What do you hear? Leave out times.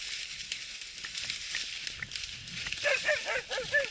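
Footsteps crunching through dry leaf litter and brushing past twigs.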